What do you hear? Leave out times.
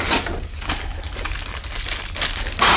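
Small accessory parts and a plastic bag being handled over plastic packaging: crinkling and clattering.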